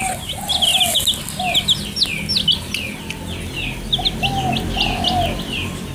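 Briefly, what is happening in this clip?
Two-week-old broiler chicks peeping, many short high peeps in quick runs, with lower clucking calls in small groups of two to four.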